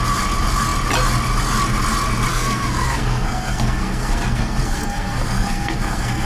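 Stand mixer running at low speed: a steady motor hum with a whine that drops in pitch a little past halfway through. A few light clicks are heard now and then.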